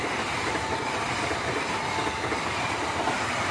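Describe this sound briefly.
Passenger train KA 82 Taksaka running past over a level crossing at speed, its wagons passing close by, while the crossing's warning bell rings in repeated alternating two-tone dings.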